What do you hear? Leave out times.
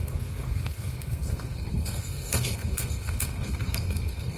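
Sharp clicks and knocks of thin split-wood kindling sticks being handled and stacked into a teepee fire: three spaced knocks.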